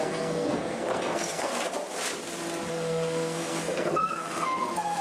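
Hydraulic packer of a MacDonald Johnston side-loader garbage truck working, heard from inside the body: a steady whine of several tones, with crackling as branches and green waste are pushed and crushed, and a squealing tone that slides down in pitch about three and a half seconds in.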